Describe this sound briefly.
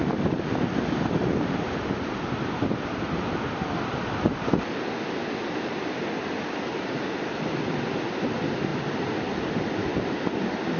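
Ocean surf breaking and washing onto the beach in a steady wash of noise, with wind buffeting the microphone.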